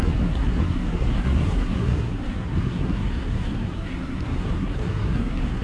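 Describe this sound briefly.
Wind buffeting the microphone on a moving motorcycle, over the low running of the 2023 Honda SCL500's parallel-twin engine and road noise.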